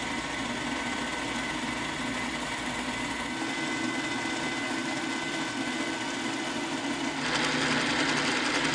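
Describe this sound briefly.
Bridgeport Variable Speed Series 1 J-head vertical mill side-milling a metal block with an end mill: a steady cutting noise over the spindle's faint whine.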